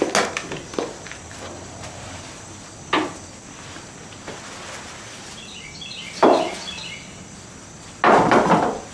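Irregular wooden knocks and thumps as tobacco sticks are handled and set on the barn's tier poles and a worker moves on the beams: about five separate knocks, the loudest a quick cluster near the end.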